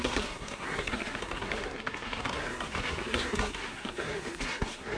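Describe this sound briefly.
Mountain bike descending a rough downhill trail at race pace.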